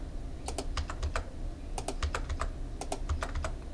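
Computer keyboard keys pressed in short clusters of faint clicks, mostly the Backspace key hit twice at a time to delete stray spaces and hyphens.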